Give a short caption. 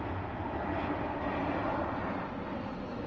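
Airbus A319-132 jet airliner passing low overhead on approach with landing gear down.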